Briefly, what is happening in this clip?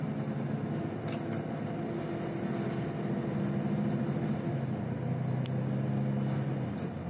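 Mercedes-Benz Citaro C1 Facelift city bus heard from inside the cabin: engine and drivetrain running, louder in two long stretches with a quieter spell between.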